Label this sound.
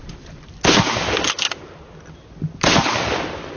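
rifle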